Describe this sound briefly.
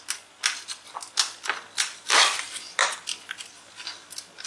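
Irregular small clicks and light scrapes of plastic and thin sheet metal as a slim laptop DVD drive is handled and worked by hand.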